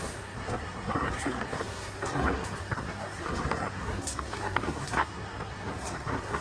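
Wind buffeting the microphone on the open deck of a passenger ferry underway, over the steady low rumble of its engines, with scattered short knocks.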